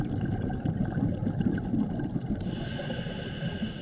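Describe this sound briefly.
Scuba breathing through a regulator, heard underwater.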